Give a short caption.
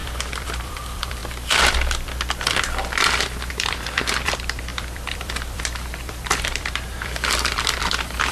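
Packaging crinkling and rustling as a microphone is worked out of its box.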